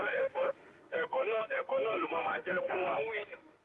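Speech only: a man talking, his voice thin and cut off in the highs as over a phone line.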